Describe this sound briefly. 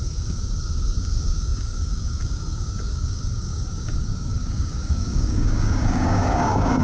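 Steady droning chorus of Brood X periodical cicadas.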